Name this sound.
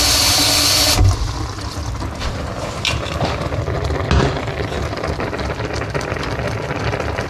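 water tap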